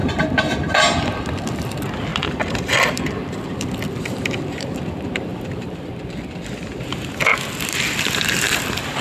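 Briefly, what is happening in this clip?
Handling of scrap metal pieces.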